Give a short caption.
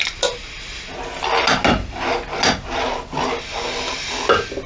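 Steel hand tools scraping and rubbing on a metal lathe's cast-iron cross slide and compound while a gib screw is fitted. Sharp metal clinks come through it.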